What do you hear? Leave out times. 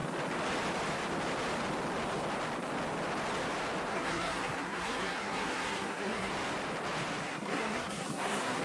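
Steady wind rushing over a camera microphone while sliding fast down a groomed ski slope, with the hiss of sliding on packed snow underneath.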